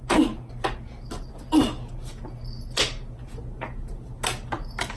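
Playing cards being flicked and thrown, making short sharp taps and slaps roughly every second, some strong and some faint.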